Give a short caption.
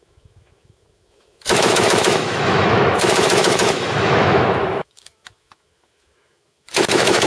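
Italian Breda Model 30 light machine gun firing two bursts of automatic fire.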